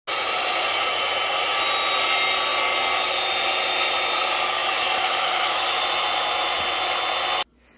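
Handheld corded circular saw running steadily as it cuts a piece of wood, a loud even whine. It starts abruptly just under half a second in and cuts off sharply about a second before the end.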